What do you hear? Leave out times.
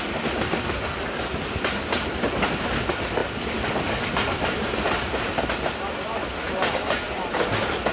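Moving train heard from inside a carriage: a steady rumble of wheels on the track with a running clickety-clack of clicks over the rail joints.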